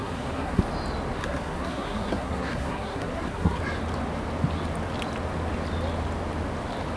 Pierce Road, Milford, Auckland, New Zealand - waterfowl on Lake Pupuke
Recording made while standing on the shore of Lake Pupuke
13 October 2020, 08:42